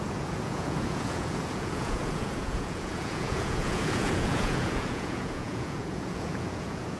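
Ocean waves washing in, a steady surf hiss that swells once about four seconds in and then eases off.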